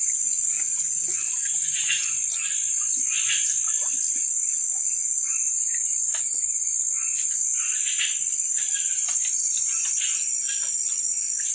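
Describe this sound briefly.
Night swamp chorus.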